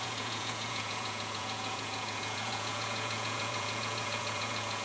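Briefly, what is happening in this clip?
Subaru EJ22 2.2-litre flat-four engine idling steadily, heard from under the car.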